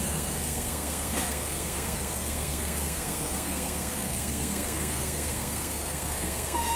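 Steady background hiss with a low hum. One faint knock comes about a second in, and a short beep-like tone comes near the end.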